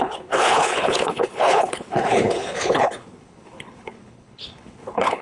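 A cardboard box being handled and opened, with the plastic mochi tray inside scraping and rubbing against it for about three seconds. Then a pause and a single click near the end.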